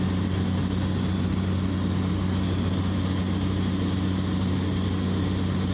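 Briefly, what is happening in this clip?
Inside the cabin of a small propeller plane in flight: the engine's steady drone, a constant low hum with an even rushing hiss of air over it.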